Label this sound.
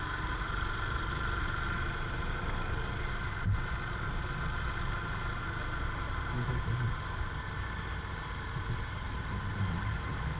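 vehicle engine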